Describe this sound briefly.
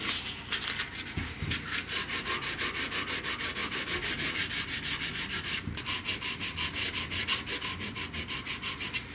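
Sandpaper wrapped around a small stick rubbed back and forth in quick, short strokes along a wooden flintlock pistol stock.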